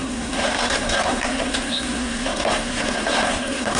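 Hot air rework station's blower running with a steady hum while heating a capacitor off a laptop logic board. Scattered light clicks of metal hand tools being picked up and handled sound over it.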